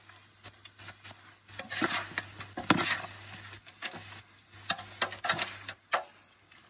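Metal ladle stirring chopped duck and greens in a large aluminium pot, with irregular scrapes and clinks against the pot's side.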